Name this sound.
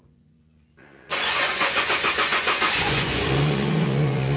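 pickup engine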